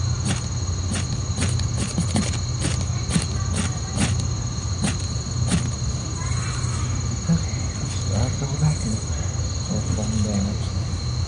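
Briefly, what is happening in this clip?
A chorus of night insects trilling steadily at two high pitches.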